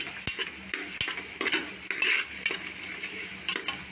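Metal slotted spoon stirring frying onion-tomato masala in a pressure cooker: repeated scrapes against the pot, with a few sharp knocks about half a second and a second in, over the frying sizzle.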